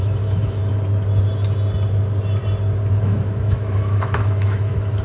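A few light knocks and clicks of the mixer-grinder motor's metal field coil being handled and fitted, over a steady low hum.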